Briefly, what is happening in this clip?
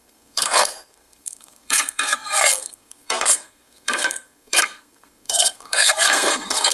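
Metal spoon and fork scraping and clinking against a plate as food is scooped up.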